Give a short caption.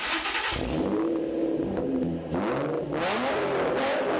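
Nissan VQ35 V6 engine revved through an aftermarket Motordyne dual exhaust. A few quick throttle blips come first.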